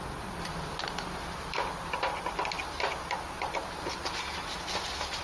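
Irregular small metallic clicks and ticks of a hand screwdriver working the screws on an air-conditioner contactor, coming thickest in the middle of the stretch, over a low steady rumble.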